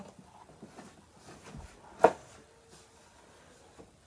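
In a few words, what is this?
handling noise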